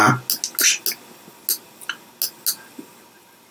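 A string of irregular sharp clicks, about eight or nine over two seconds, from a stylus tapping and dragging on a tablet as a number is written.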